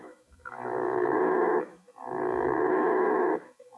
Utena, Lithuania, underwater creature
some underwater creature recorded with hydrophone
10 August 2013